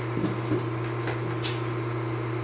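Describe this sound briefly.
Steady electric hum with a few faint clicks.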